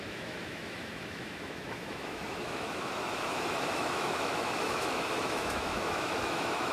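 Steady rushing hiss of a volcanic fumarole field, steam and gas venting beside pools of boiling water, growing a little louder about two and a half seconds in.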